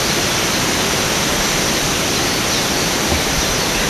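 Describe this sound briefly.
Small birds chirping and calling in woodland over a steady wash of wind through the leaves.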